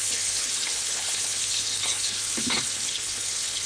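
Marinated mutton chops frying in hot oil in a pan: a steady sizzling hiss, with two sharper pops a little after two seconds in.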